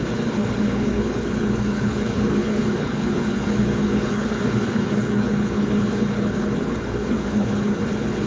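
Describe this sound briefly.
Steady machine hum with a strong low drone that holds one pitch throughout, over an even rushing noise.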